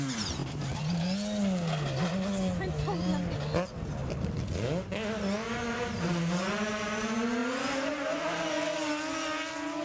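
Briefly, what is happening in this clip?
Mazda RX-7 rally car's rotary engine at full stage pace on gravel, its pitch swinging up and down several times through the bends.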